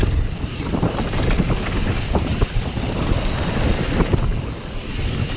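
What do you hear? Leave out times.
Wind buffeting the microphone over the rumble of mountain bike tyres rolling fast down a dirt trail, with the bike rattling and knocking over bumps and roots.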